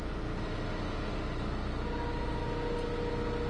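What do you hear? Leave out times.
Mitsubishi 1000 Series suspended monorail car standing at a station, its onboard equipment giving a steady low hum.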